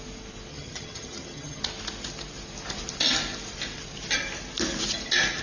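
Origami paper being folded and creased by hand on a hard tabletop: a handful of short, sharp crinkles and taps from about two seconds in, over a low steady hum.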